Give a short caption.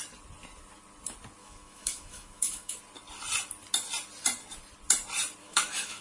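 Metal spoon and fork clinking and scraping against a bowl as the last of the fried noodles are gathered up. The clinks come irregularly.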